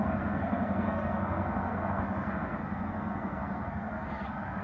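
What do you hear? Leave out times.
A train's steady rumble fading away down the line.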